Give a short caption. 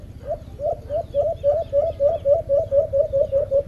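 Caged alimokon decoy doves calling.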